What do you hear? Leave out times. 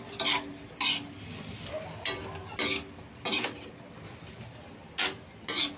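Metal ladle scraping and knocking against an aluminium wok as vegetables are stir-fried: about ten sharp strokes, several leaving a short ring from the wok.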